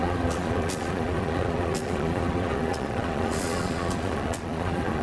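General Electric 18-7i diesel-electric locomotives running steadily with a low rumble, with occasional sharp clicks and a short hiss about three and a half seconds in.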